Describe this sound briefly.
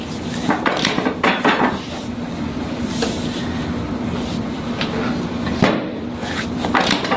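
Chiropractic drop table.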